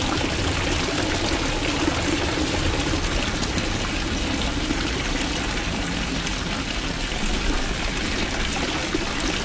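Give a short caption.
Fountain water splashing and trickling steadily.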